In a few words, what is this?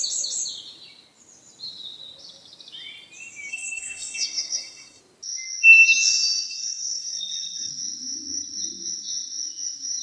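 birds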